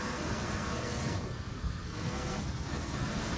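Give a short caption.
Metra Rock Island commuter train running, heard from inside the passenger car.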